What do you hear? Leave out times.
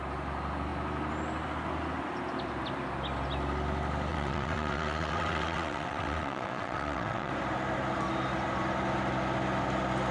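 Heavy diesel trucks driving past one after another, their engine notes rising and falling in steps.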